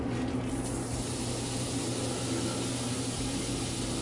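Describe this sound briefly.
A few light clicks as a chrome shower valve handle is worked.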